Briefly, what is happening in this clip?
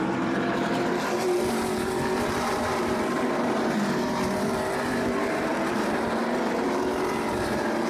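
A field of NASCAR stock cars with V8 engines runs at low, steady speed in a line behind the pace car.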